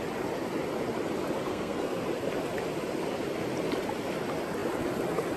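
Shallow, rocky mountain creek flowing: a steady, even sound of running water.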